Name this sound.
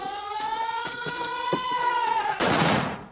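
gunshot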